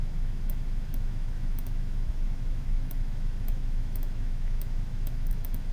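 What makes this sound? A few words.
computer mouse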